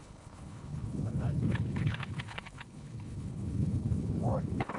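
Rifles fired into the air in ragged salute volleys: a few shots at once, a longer string of shots about one and a half seconds in, and a few more near the end. Voices shout and a crowd-like rumble rises before each volley.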